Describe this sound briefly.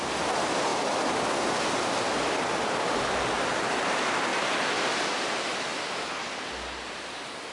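Large ocean waves breaking on a rocky shore: two long swells of surf wash.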